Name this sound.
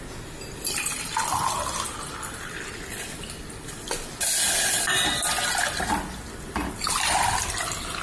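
pouring water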